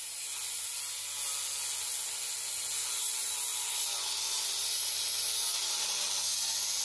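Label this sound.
cut-off tool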